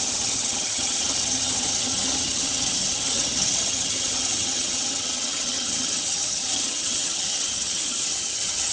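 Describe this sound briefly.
Homemade wide-cut bandsaw mill sawing a red oak crotch log, a steady hiss of the blade cutting through the wood.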